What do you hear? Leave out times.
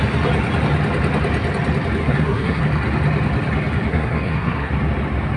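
Boat diesel engine running steadily with an even, rhythmic chug.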